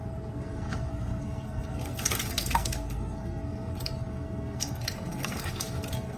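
Raw diced chicken breast sliding out of a plastic tub into a large aluminium pot of curry sauce, with scattered wet slaps and small splashes from about two seconds in. A steady low hum runs underneath.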